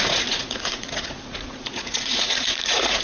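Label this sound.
card pack wrapper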